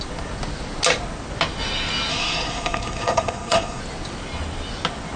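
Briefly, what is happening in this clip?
A few sharp metallic clicks and taps of hand tools and parts as a motorcycle's horn is unbolted and moved behind the headlight.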